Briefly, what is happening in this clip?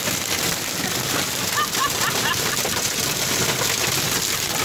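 Heavy rain pelting the roof and windows of a car, heard from inside the cabin: a dense, steady drumming of drops.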